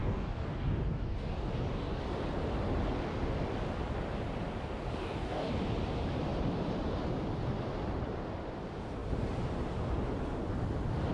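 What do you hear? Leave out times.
Surf washing onto a beach, with wind buffeting the microphone: a steady rushing noise with a heavy low rumble.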